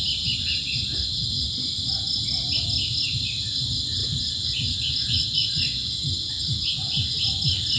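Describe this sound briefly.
Evening chorus of crickets trilling without pause in a high steady band, with short chirps repeating throughout, over a low background rumble.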